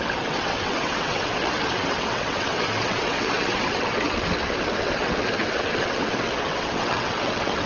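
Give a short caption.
Steady rushing of a stream or river flowing over rocks, even and unbroken.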